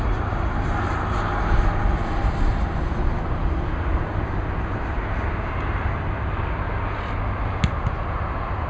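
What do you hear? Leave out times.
Steady rumble and hiss of road traffic, with heavy low-end buffeting.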